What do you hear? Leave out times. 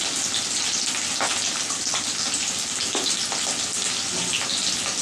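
Chopped tomato, capsicum and chilli sizzling in oil in a wok: a steady hiss with scattered crackles and pops.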